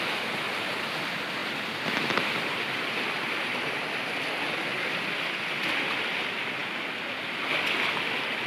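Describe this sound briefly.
Fast-flowing river water rushing steadily over rocks.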